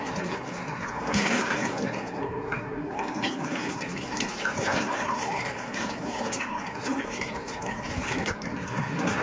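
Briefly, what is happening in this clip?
Tap water running into a stainless steel sink and splashing as hands wash something under the stream.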